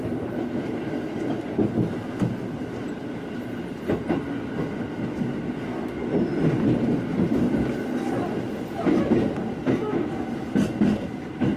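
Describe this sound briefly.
Running noise heard inside a JR Central 373 series electric train as it pulls into its terminal station.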